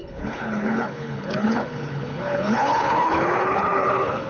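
A few light clicks, then a vehicle engine accelerating nearby, its pitch rising and growing louder before it eases off near the end.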